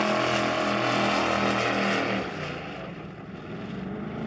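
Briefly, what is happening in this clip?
The twin 650-horsepower naturally aspirated engines of a 38-foot Cigarette Top Gun offshore powerboat running hard as it passes at speed, the engine note dropping slightly in pitch.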